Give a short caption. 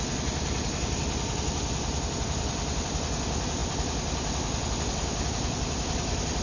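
Sawmill machinery running steadily: an engine with a fast, even low throb and a constant hum, unchanging throughout.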